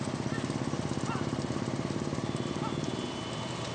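A pack of motorcycles running at low speed, a fast steady putter of their engines, easing off after about three seconds. A vehicle horn gives a short, loud honk at the very end.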